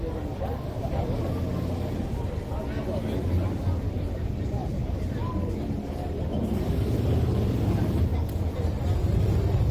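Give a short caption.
A vehicle engine running steadily close by.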